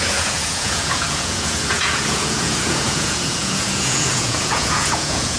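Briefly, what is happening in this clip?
Factory machinery running: a steady hiss over a low hum.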